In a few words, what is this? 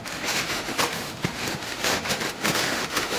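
mailer envelope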